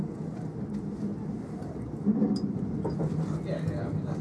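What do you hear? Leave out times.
Passenger train heard from inside the carriage while running: a steady rumble of wheels on rails with fine clicking, and indistinct voices in the carriage.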